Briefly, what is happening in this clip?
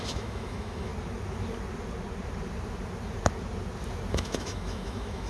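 Steady, dense buzzing of a honeybee swarm pouring out of the hive and filling the air, with a few sharp clicks on top.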